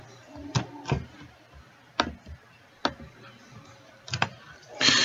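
A few faint, irregularly spaced clicks of a computer mouse and keyboard, two in quick succession near the end, followed by a brief soft hiss.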